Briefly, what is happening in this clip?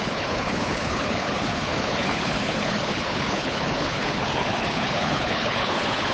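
Shallow mountain stream running over rocks and small cascades: a steady, even rush of water.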